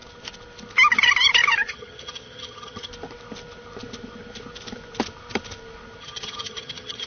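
Rapid plastic clicking of a YJ MoYu Aosu 4x4 speed cube being turned during a solve, growing faster near the end. About half a second in, a loud wavering squeak lasts just under a second.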